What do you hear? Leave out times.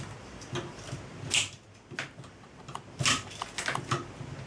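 Plastic cable ties being removed from a model steam engine's boiler: irregular sharp clicks and plastic rattling on a wooden bench.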